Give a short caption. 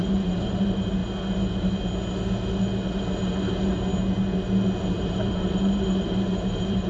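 Rescue helicopter running on the ground, engines and rotors turning steadily without winding down: a constant low drone with a steady high turbine whine above it, heard through a window pane.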